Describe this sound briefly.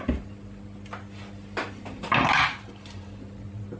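Small metal tin of solder flux paste being closed and set down on the workbench: a few light clicks.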